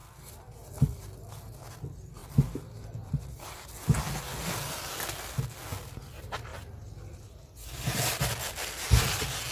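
Scattered dull thumps and knocks close to the microphone, with two stretches of rustling hiss. It ends in a cluster of knocks as the phone is handled and picked up.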